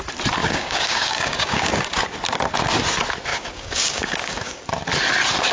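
Irregular crackling and rustling of dry leaves mixed with sharp knocks from the camera being handled and moved close to the ground.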